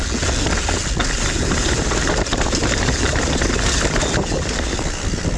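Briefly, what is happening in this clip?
Mountain bike being ridden over rough, rocky trail: a steady low rumble of tyres and wind, with frequent short clatters and knocks from the bike jolting over rocks and roots.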